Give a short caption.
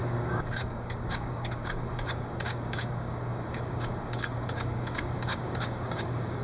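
Knife whittling a hardwood dart foreshaft.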